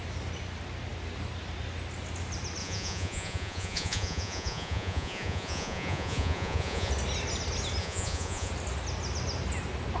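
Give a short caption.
Birds chirping and trilling over a steady low rumble, with a few sharp clicks.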